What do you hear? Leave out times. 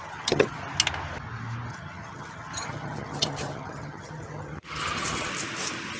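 Scattered light clicks and metallic clinks from hand tools and parts during work in a car's engine bay, over a low background hiss.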